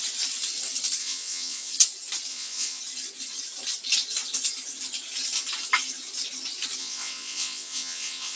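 Food sizzling in hot oil in a frying pan: a faint, steady hiss with small scattered crackles, over a low steady hum.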